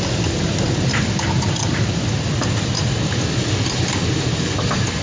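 Scattered light clicks and taps, irregular and a dozen or so, as spark plug wires and their rubber boots are handled and pushed onto the new platinum spark plugs of a Toyota 7K engine. A low steady hum runs underneath.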